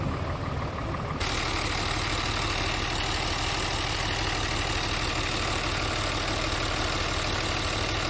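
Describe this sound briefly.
Scania R 450 Euro 6 truck's six-cylinder diesel engine idling steadily, heard close up in the engine bay.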